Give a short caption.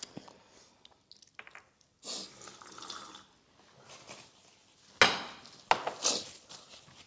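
Dinner-table sounds.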